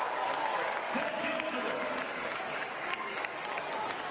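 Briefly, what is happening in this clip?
Basketball game sound: a ball bouncing on the hardwood court amid crowd noise and voices.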